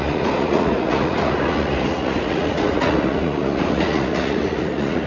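R160 subway train pulling out of an underground station, its wheels clattering over rail joints under a steady rolling rumble.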